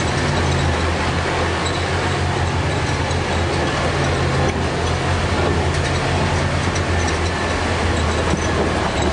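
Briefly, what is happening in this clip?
Off-road 4x4 truck's engine running with a steady low drone as the truck drives a rough dirt trail, heard from inside the cab.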